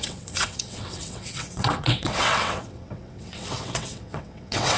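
Books being handled on a table: covers, pages and a plastic sleeve rustling and rubbing, with a couple of light knocks about two seconds in.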